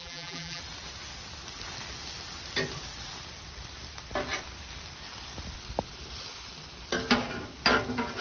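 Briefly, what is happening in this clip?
Shredded cabbage and meat sizzling steadily on a hot Weber Slate flat-top griddle, with metal spatulas scraping and clicking on the griddle plate.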